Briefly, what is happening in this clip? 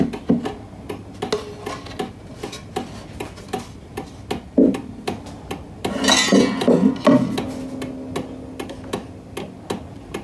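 Mantel cuckoo clock's movement ticking steadily.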